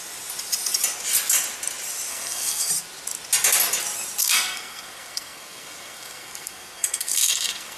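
Coiled steel throttle return spring and cable scraping and clinking against a Bing 54 carburetor as the cable and spring are fed into the carburetor bore, in three short bursts of metallic rattling over a low steady hiss.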